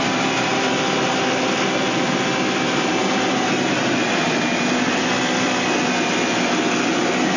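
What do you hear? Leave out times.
Quad ATV engine revved hard.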